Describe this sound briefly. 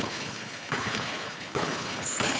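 Basketball dribbled on a hardwood gym floor, about six separate bounces at irregular spacing.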